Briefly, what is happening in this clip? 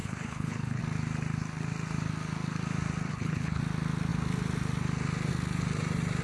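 Small engine of a walk-behind mower cutting tall meadow grass, running steadily and growing gradually louder as the machine comes closer.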